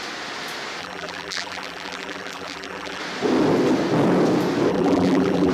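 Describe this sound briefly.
Steady rain hissing.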